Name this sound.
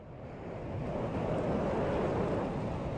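tractor engine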